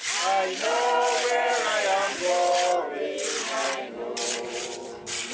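Steel trowel scraping and smoothing a damp sand-and-cement mix over a grave slab, a rough rasp in repeated strokes, with voices going on over it.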